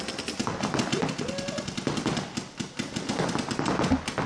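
Paintball markers firing rapid strings of shots, the pops coming many to the second, with a player's shout briefly over them.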